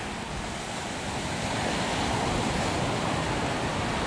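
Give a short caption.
Ocean surf with wind buffeting the microphone.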